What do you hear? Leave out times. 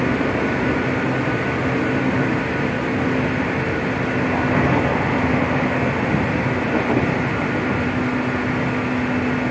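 Interior running noise of an ex-JR 205 series electric commuter train's motor car at speed: a steady hum and a higher traction-motor whine over the rumble of wheels on rail, loud throughout.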